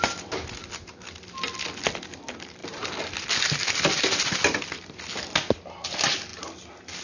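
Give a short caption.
Plastic packaging bags crinkling and rustling in uneven stretches as packed parts are handled, with a few sharp knocks and clicks.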